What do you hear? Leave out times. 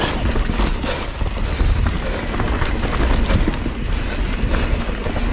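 Trek Slash 7 enduro mountain bike riding fast down a dirt trail: tyres rolling over dirt and roots, with frequent rattles and knocks from the bike over bumps and wind buffeting the microphone.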